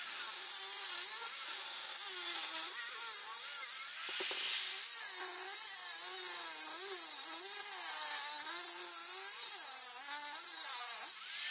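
Angle grinder cutting through the cast metal case of a quad's engine and transmission unit, a steady grinding whine that wavers in pitch as the disc bites. It stops shortly before the end.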